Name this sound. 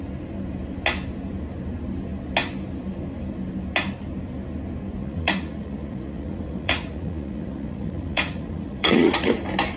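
metronome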